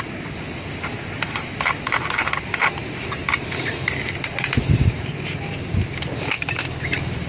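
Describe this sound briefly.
Scattered metal clicks and clinks of a toothed circular saw blade being fitted onto an angle grinder's spindle by hand and its flange nut turned; the grinder is not running.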